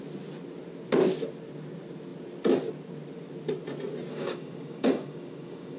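Sharp metal clicks from drywall finishing knives as joint compound is loaded and worked, three loud ones and a fainter one, over a steady low hum.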